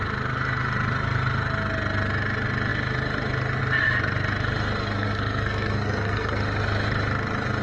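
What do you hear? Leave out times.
Case 442 garden tractor's engine running steadily, driving a front-mounted snowblower that throws snow. A few brief knocks sound over the steady running.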